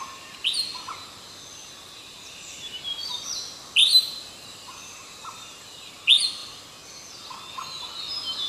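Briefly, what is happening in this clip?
Birds calling.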